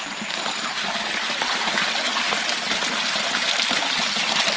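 Water flowing and trickling steadily, with many small splashes.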